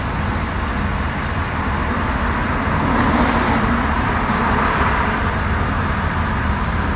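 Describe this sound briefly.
Vehicle engines idling close by, a steady low rumble.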